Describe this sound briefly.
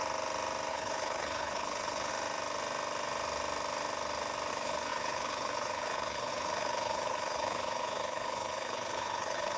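A motor or engine running loudly and steadily, a constant mechanical drone with several held tones that does not change in speed.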